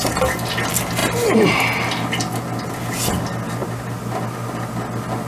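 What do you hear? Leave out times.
Antifreeze draining and dripping out of the radiator's lower hose outlet, with a steady low hum underneath and a few small knocks.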